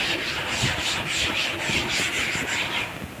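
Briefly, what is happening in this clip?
Felt chalkboard duster wiping chalk off a blackboard in back-and-forth strokes, a steady scraping rub.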